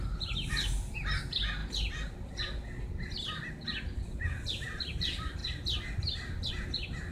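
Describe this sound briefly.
Birds chirping.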